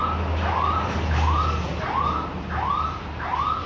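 A short high chirp that rises and falls in pitch, repeating steadily about twice a second, over a steady low hum.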